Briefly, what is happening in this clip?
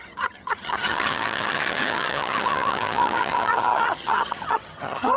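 Studio audience laughing.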